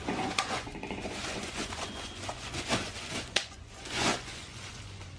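Plastic bubble wrap crinkling and rustling as a wrapped non-stick kadai is lifted out of its cardboard box and handled. A few sharp crackles stand out, and there is a longer swish near the end.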